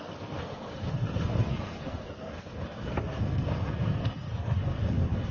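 Wind buffeting the microphone in gusts, heavier in the second half, over a steady hiss of Pump Geyser's boiling, splashing hot-spring vent.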